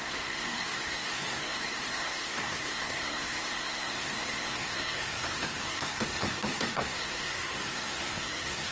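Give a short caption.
A steady hiss of background noise.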